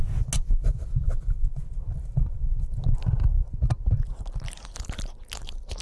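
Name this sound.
dog chewing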